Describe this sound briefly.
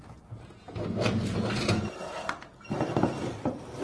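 Large plastic tub dragged across the floor in several short pulls, scraping and bumping, with knocks as it catches on the door frame and threshold.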